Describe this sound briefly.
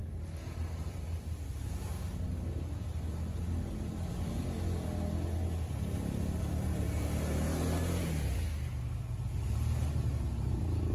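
ATV engines, among them a Can-Am Outlander 850's V-twin, revving up and down again and again under load as the quads push through mud and water.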